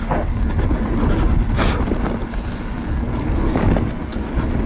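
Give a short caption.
Wind rumbling over the camera microphone as a mountain bike rides a rough dirt trail, with the bike rattling and knocking over bumps.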